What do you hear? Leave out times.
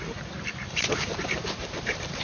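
Ducks quacking in short runs of rapid calls.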